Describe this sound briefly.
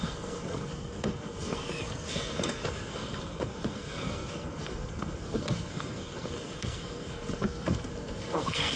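Irregular knocks and clatters of gear being handled aboard a fishing kayak, over a steady bed of water noise around the hull.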